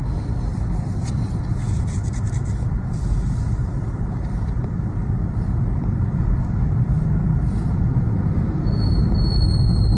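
Tyre and road rumble heard inside the cabin of a Tesla electric car driving through town, low and steady with no engine note. Near the end a faint thin high tone sounds for about two seconds.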